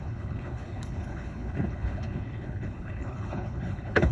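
Steady low wind rumble on the microphone of an open boat, with a few faint clicks and a sharp knock near the end.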